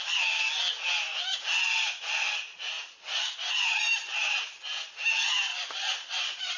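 Male Andean cock-of-the-rock giving display calls: a rapid, continuing series of harsh squawks, about two a second.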